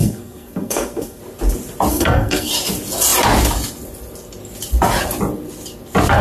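Wooden spoon stirring and tossing rice vermicelli in a stainless steel stockpot, with irregular knocks and scrapes of wood against the metal pot.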